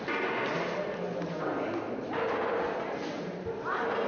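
Several people's voices in a large, echoing hall, with drawn-out vocal phrases starting shortly after the beginning and again midway.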